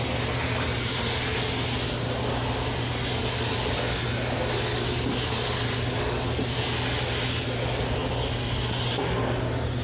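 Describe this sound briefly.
Steam cleaner hissing as its cloth-covered floor tool is pushed back and forth over tile and grout.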